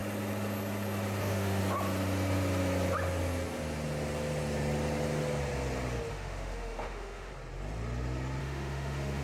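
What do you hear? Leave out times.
New Holland tractor's diesel engine working on a silage clamp, pushing and packing chopped maize.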